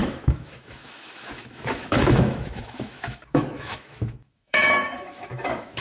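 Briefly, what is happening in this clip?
Unboxing noise.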